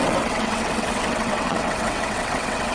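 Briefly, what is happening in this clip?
Backhoe loader's diesel engine running steadily while the machine works its front loader bucket.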